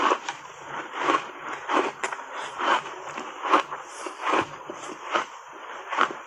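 Chewing of refrozen ice coated thickly in matcha powder: a steady run of crunches, about one to two a second.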